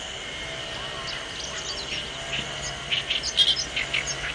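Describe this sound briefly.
Woodland birds chirping in quick rattling phrases over a steady high insect drone, with a faint low hum underneath.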